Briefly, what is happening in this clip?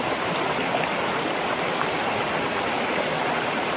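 Shallow river water rushing over rocks in a riffle: a steady, even splashing that does not change.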